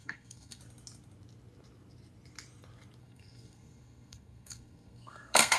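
Fingers peeling the shell off a steamed chestnut, faint small crackling clicks. Near the end a short louder rustle comes twice in quick succession.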